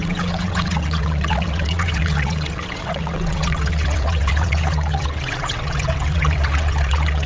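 Aquarium water bubbling and trickling in a constant stream of small irregular pops. Underneath runs a low steady hum that shifts pitch a few times.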